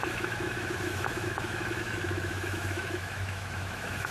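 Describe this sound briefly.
Boat engine running steadily under way, a low drone with a higher hum over it and occasional sharp clicks.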